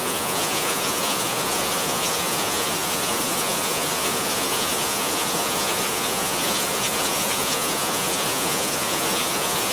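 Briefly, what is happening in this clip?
Steady rain hissing and pattering on a truck's windshield, heard from inside the cab while driving on a wet highway, with scattered faint drop ticks.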